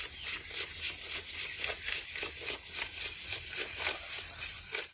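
Steady high-pitched drone of insects, with a quick run of light flicks from paper banknotes being counted by hand, about four or five a second. It all cuts off suddenly near the end.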